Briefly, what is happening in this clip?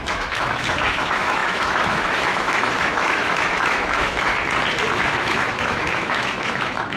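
Theatre audience applauding.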